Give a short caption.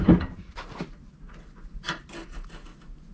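Clicks, taps and scrapes of washers and a screwdriver being worked under the steel base plate of a two-post lift column on concrete, shimming the post.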